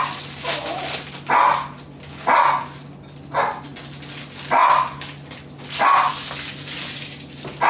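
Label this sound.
dog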